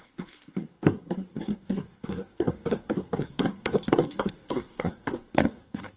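A rapid, uneven run of knocks and thuds on wooden boards, about four or five a second and carrying on without a break, like hurried footsteps or knocking on wood.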